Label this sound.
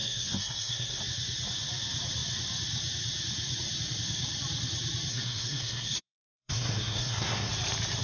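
insects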